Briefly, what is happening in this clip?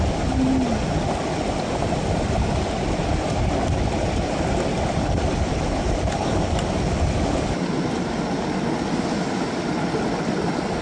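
Steady rush of running water.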